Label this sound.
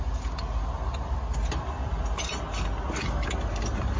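metal parts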